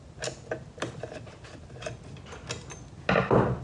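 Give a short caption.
Small clicks and ticks of hand-work with a Phillips screwdriver on a Onewheel XR's frame rail, taking out screws and plastic battery-wire clips.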